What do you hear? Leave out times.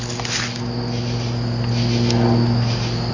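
A loud chorus of night-singing insects: a steady high trill with short, raspy calls repeating over it. Under it runs a steady low hum.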